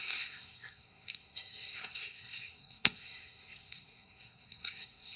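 Hands scraping and pulling at mud, grass and dry leaves around a buried bamboo basket trap: scattered soft rustles and crackles, with one sharp click about three seconds in.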